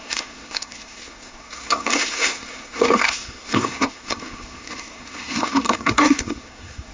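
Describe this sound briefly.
Irregular bursts of rustling and light splashing from someone working at a shallow muddy puddle among dry grass and leaves.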